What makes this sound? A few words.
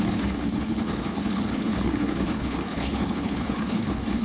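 race car engine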